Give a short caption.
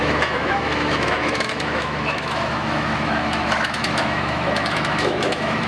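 Kleemann Mobirex EVO 110 tracked impact crusher crawling on its steel tracks: a dense, steady run of clicking, cracking and crunching from the track links and the ground under them, over the low steady hum of its engine.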